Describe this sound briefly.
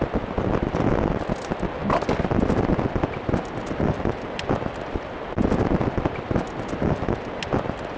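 Irregular handling noise: scattered clicks, knocks and rustling as an electric unicycle and its packaging are handled.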